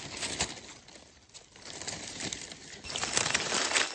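Dry fallen leaves crackling and rustling as a hand brushes through the leaf litter to uncover a mushroom. It grows louder about three seconds in.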